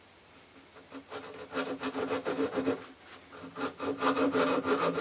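A small guitar maker's fret saw cutting into the lacquered side of an acoustic guitar with short, quick strokes from the tip of the blade. The sawing starts about a second in, with a brief pause partway through.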